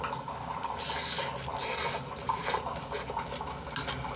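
Close-up eating sounds: wet chewing of a mouthful of mixed rice, with two sharp clicks of a utensil against a bowl near the end.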